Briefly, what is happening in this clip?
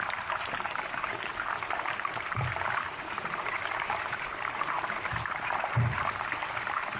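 Meatballs sizzling and crackling as they shallow-fry in hot oil in a stainless steel pan, a dense, steady crackle.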